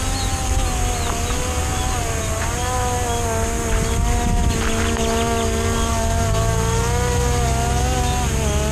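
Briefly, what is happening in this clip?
Parrot Disco fixed-wing drone's electric motor and rear propeller.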